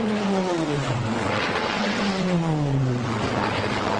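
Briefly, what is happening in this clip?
Pilatus PC-9/A single-engine turboprop trainers flying overhead.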